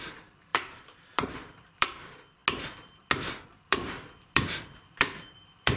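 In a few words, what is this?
hatchet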